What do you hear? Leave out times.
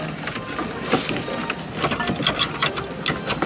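Plastic wiring-harness connectors being handled and plugged into the back of a car stereo unit.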